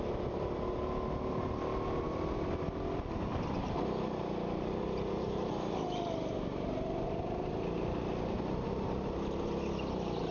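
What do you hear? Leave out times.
Go-kart engine running hard, heard from the driver's seat, its pitch rising on the straights and dropping as the throttle eases for each corner, over and over.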